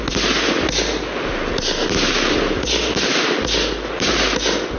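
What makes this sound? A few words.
firework battery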